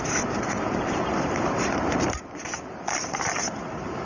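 Camping cookware being handled and unpacked: light rustling and scraping, with one sharp click a little over two seconds in, over a steady hiss that drops away after the click.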